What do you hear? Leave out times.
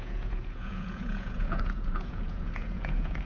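Mountain bike ridden fast on a dirt trail: tyres rolling over the ground and the bike rattling and knocking, over a steady low rumble.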